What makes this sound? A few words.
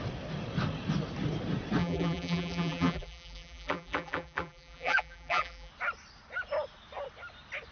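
door knock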